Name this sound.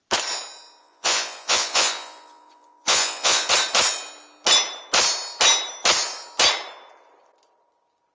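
pistol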